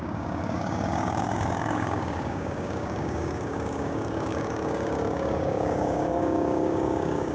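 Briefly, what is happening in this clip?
A procession of cruiser motorcycles passing one after another on a highway, their engines running steadily and the sound swelling and fading as each bike or pair goes by.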